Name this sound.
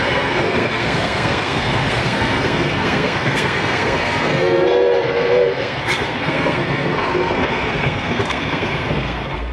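passing train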